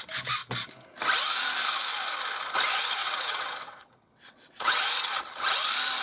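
Tamiya TL01B Baja King's brushed electric motor and gear drive spinning the wheels in the air under throttle through a mechanical speed controller: a whirring whine that rises and falls in pitch, in two runs with a short pause about three and a half seconds in, after a few clicks at the start. The run shows the newly fitted mechanical speed controller working.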